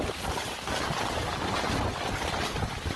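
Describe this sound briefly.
Heavy rain and gusting wind: a dense, steady rush with wind buffeting the microphone.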